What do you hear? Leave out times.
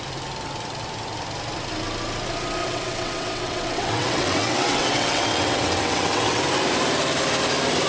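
Subaru Legacy B4 2.0GT's turbocharged 2.0-litre flat-four engine, stationary, revved from idle.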